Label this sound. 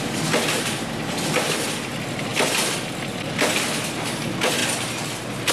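wire cutting machine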